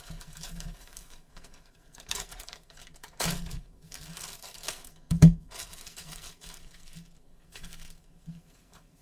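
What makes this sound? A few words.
plastic wrapper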